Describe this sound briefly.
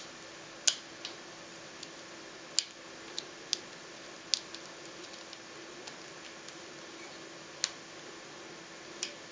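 Sharp, irregular metallic clicks, about ten, from a hook pick working the pin stacks of a Métalux pin-tumbler cylinder held under a tension wrench.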